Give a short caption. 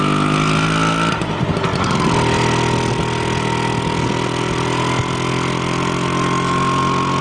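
Vintage motor scooter engine running and accelerating.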